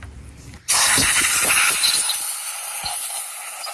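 Compressed-air blow gun on a shop air hose hissing in a long blast. It starts abruptly about a second in, is loudest for the first second, then carries on somewhat weaker.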